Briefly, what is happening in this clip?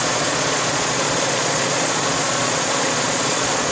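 Engine running steadily after a complete rebuild.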